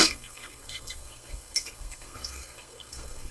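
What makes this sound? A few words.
eating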